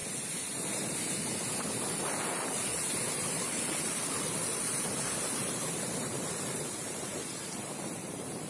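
Sea waves surging and breaking over shoreline rocks, the foam washing back in a steady rush, with wind buffeting the microphone.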